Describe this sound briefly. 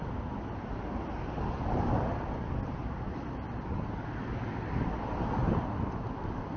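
Road traffic on a busy multi-lane road, a steady wash of passing cars and lorries.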